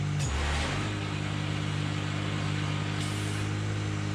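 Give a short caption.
Ventrac compact tractor engine running steadily just after starting.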